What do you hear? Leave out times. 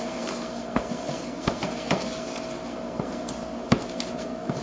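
Wooden spoon stirring a runny mixture in a plastic bowl, knocking and scraping against the sides now and then, over a steady hum.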